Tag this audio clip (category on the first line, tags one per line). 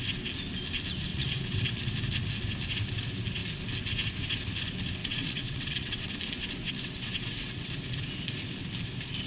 Soundscapes > Nature
nature
natural-soundscape
weather-data
Dendrophone
soundscape
sound-installation
phenological-recording
alice-holt-forest
artistic-intervention
raspberry-pi
modified-soundscape
field-recording
data-to-sound